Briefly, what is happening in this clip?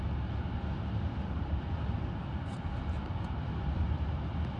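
Steady road and engine noise from a car on the move, heaviest in the low rumble.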